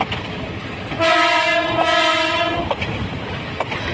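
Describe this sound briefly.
Diesel locomotive running along the track, heard from the cab: a steady rumble with irregular clatter of wheels over the rails.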